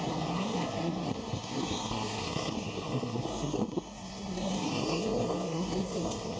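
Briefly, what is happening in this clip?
Street traffic with bus and scooter engines running, a steady drone.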